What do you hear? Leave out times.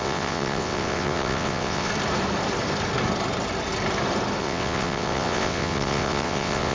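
Continuous biomass carbonization furnace running: loud, steady machinery noise with a constant hum, unchanging throughout.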